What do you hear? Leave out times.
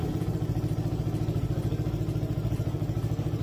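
Yamaha R15 V3's single-cylinder engine through an aftermarket Daytona full-system exhaust, throaty.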